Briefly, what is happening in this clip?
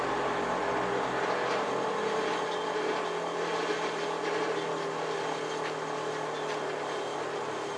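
Darley STH-10A three-phase outdoor warning siren winding down, its tone sinking slowly in pitch and fading gradually.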